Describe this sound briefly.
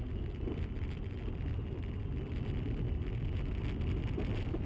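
A car driving, its engine and tyres giving a steady low rumble.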